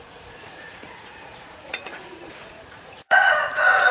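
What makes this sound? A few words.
rooster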